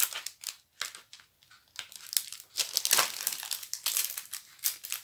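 Crinkling and crackling of the plastic protective film on a rolled diamond painting canvas as it is handled and flattened: a dense burst at the start, a lull of about a second, then scattered crackles.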